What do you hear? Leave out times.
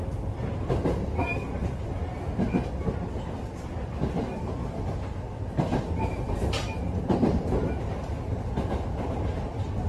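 Electric train running at speed, heard from inside the passenger car. There is a steady low rumble.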